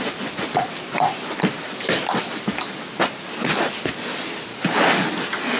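Irregular sharp taps and knocks from someone moving about close to the microphone, the loudest about a second in and again near four seconds in, with a soft rustle around five seconds in.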